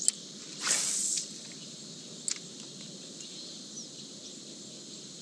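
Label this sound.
insects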